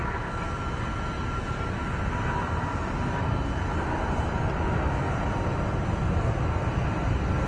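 Jet airliner engines running: a steady, broad rush with faint thin whining tones on top, one of which fades out about one and a half seconds in.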